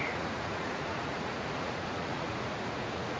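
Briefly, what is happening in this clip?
Steady rushing of flowing river water.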